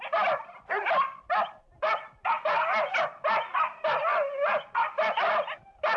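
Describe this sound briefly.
A dog barking and yipping in rapid runs of short barks, with brief pauses between the runs.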